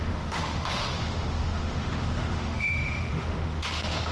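A short, steady whistle tone held for about a second, then a clatter of hockey sticks on the plastic court tiles as the faceoff is taken. Two sharp stick clicks come in the first second, over a steady low hum from the rink.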